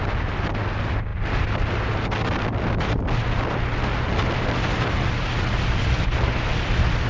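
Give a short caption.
Wind rushing over the camera microphone on a moving Royal Enfield Himalayan, with the single-cylinder engine's steady low hum underneath.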